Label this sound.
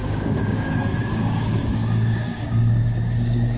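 vehicle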